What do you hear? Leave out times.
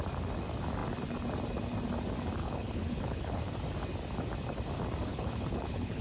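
Steady wind noise buffeting the microphone over sea water rushing along a fishing boat's hull, with a constant low rumble underneath.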